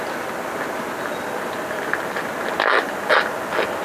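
A clear plastic packaging wrapper being pulled open by hand: two short crinkling rustles about three seconds in, with a few faint clicks around them.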